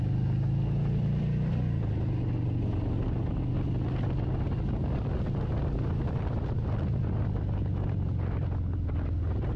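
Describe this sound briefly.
Motorcycle engine running under way.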